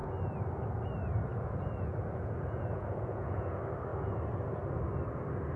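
Jet airliner engines rumbling steadily at a distance, a low even roar with a faint steady whine in it. Faint short high chirps repeat a little under a second apart over it.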